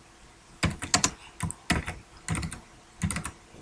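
Computer keyboard being typed on in short bursts of a few keystrokes each, starting about a second in.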